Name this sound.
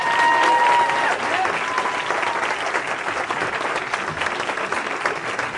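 applause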